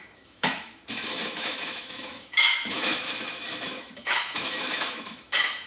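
Kitchenware being handled: dishes and metal utensils clattering in several bursts of about a second each, after a single knock.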